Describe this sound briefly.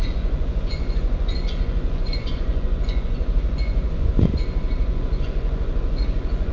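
Steady, low mechanical hum with a fast, even throb, running at constant speed.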